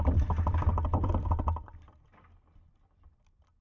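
Dense crackling and popping from a firework just after its blast. It thins out about two seconds in and dies away into a few scattered pops.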